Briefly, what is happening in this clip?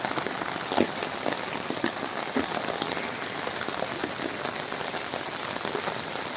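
Steady rain falling, a dense patter of drops on the ground and water.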